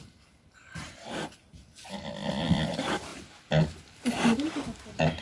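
Vietnamese pot-bellied boar grunting as it is held down on its back: a longer grunt, then two short, loud, sharp grunts in the second half.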